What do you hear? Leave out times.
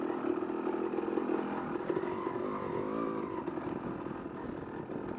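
Yamaha YZ250 two-stroke dirt bike engine being ridden hard on a trail, heard from the rider's helmet camera.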